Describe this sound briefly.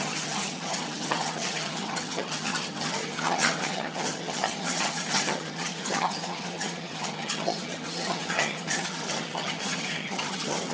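Corgis eating from stainless steel bowls: chewing and licking with frequent small clinks and clicks of food and muzzles against the metal, over a steady low hum.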